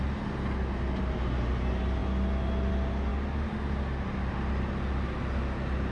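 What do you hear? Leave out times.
Volvo A30C articulated hauler's diesel engine running, heard from the cab as a steady low drone.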